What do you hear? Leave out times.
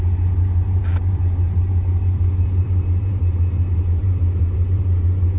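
Caltrain MP36 diesel locomotive (EMD 16-645 two-stroke prime mover) running with a steady, unchanging low rumble.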